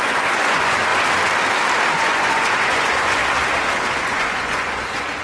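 Audience applauding, a dense steady clatter of clapping that tapers off over the last second or two.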